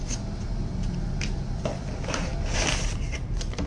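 Cardboard box and paper packaging being handled: scattered light rustles, taps and clicks, with a longer rustle about three seconds in.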